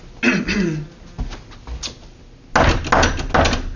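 Three loud knocks on a wooden door, about a third of a second apart, near the end.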